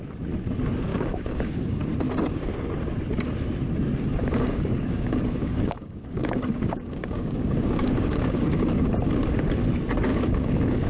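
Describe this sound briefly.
Mountain bike descending a dirt and rock trail at speed: wind buffeting the camera microphone in a steady low rumble, with frequent sharp clacks and knocks from the bike jolting over rough ground.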